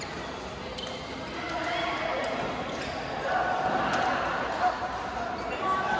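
Badminton hall ambience: many overlapping voices echoing in a large hall, with scattered sharp clicks of rackets hitting shuttlecocks on the courts.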